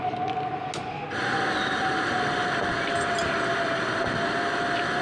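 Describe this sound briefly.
A single sustained tone, steady with a slight waver, held over a hiss: an eerie horror-film drone.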